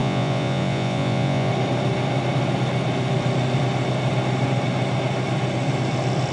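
Milling machine running with its end mill cutting a bronze crank arm: a steady, even machine hum with no change in pitch.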